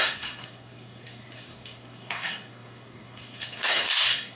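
Wooden frame-clamp arms clacking and knocking against each other as they are handled: half a dozen separate sharp knocks, the loudest pair near the end.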